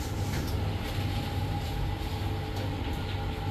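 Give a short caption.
Steady low mechanical hum with a faint, steady high whine over it.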